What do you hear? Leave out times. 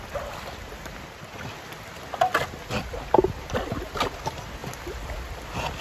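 Shallow stream trickling.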